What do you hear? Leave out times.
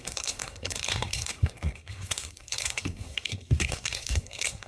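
Crinkly plastic wrapping being peeled and torn off a toy's packaging, an irregular run of crackles and rustles.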